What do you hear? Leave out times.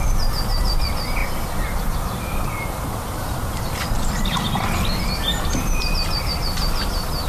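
Bacon, sausages and black pudding sizzling in a frying pan over a wood fire.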